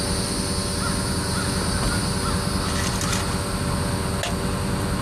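Canada geese calling faintly and briefly over the steady low hum of an idling car engine, with one sharp click about three-quarters of the way through.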